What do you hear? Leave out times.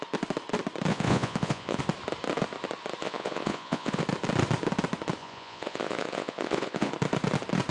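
Aerial firework shells bursting in a dense, continuous barrage.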